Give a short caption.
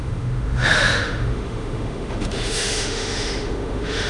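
A man breathing heavily.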